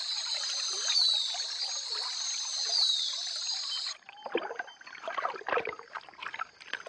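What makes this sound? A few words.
water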